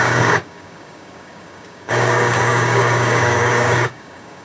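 Harman Kardon Citation 23 FM tuner heard through speakers while being tuned between stations: a short burst of static hiss with a low hum, a sharp drop to near silence as the interstation muting cuts in, then about two seconds of hiss and hum before it mutes again.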